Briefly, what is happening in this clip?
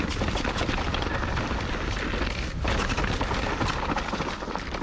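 Mountain bike ridden fast down a rough trail: wind buffeting the on-bike or helmet camera's microphone as a heavy rumble, with tyre noise and frequent knocks and rattles from the bike over roots and rocks.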